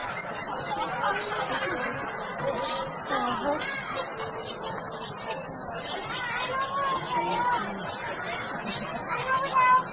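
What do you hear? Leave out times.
A steady, high-pitched insect chorus drones without a break.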